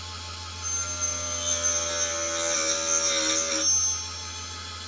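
Mini hobby lathe's small electric motor running steadily with its saw blade fitted; from about one to four seconds in the blade cuts through a small wooden piece, a louder hissing, high-pitched ringing cut over the motor hum.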